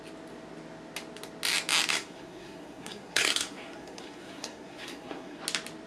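Nylon zip tie being ratcheted tight by hand: short rasping zips, two close together about one and a half seconds in and another about a second and a half later, with a few light plastic clicks near the end.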